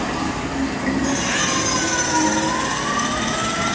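Dark-ride show soundtrack and effects: a hiss comes in about a second in, with a thin squealing tone that dips and then slowly rises.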